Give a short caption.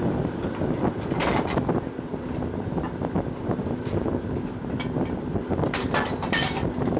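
Drilling rig floor machinery running steadily.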